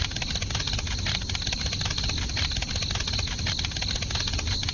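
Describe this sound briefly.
Rapid, even clicking with a steady high-pitched tone running through it.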